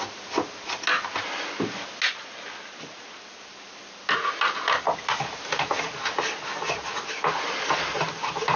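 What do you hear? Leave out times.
Irregular clicks, knocks and rubbing of a screwdriver and hands working on the plastic underside of a Vorwerk VR100 robot vacuum as it is taken apart.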